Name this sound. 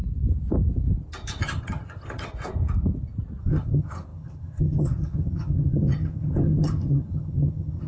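bolts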